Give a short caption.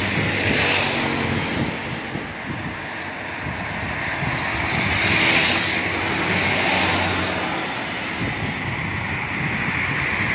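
Motor vehicle traffic passing: a steady engine hum.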